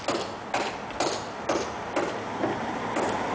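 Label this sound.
hammer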